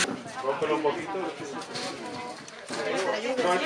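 Indistinct speech, several people talking over one another, with a short hiss at the very start.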